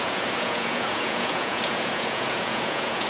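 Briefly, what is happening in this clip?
Steady rain, an even hiss dense with the fine ticks of individual drops.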